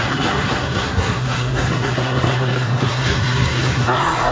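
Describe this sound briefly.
Freight wagons rolling past on their steel wheels, with the diesel engine of a TE33AC pusher locomotive (GE Evolution V12) growing louder as it approaches.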